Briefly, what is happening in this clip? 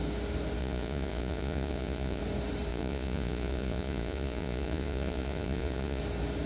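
A steady machine hum with one constant tone over a low rumble, while a stream of water sprays into the tub.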